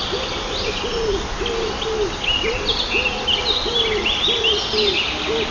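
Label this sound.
birds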